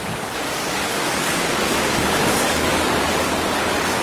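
Wind gusting over the microphone: a steady rushing noise that swells a little in the middle.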